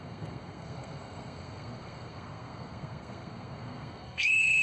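A sports whistle, a pea whistle, blown once near the end: a single loud, shrill blast of about a second with a slight trill. Under it is a low, steady background rumble.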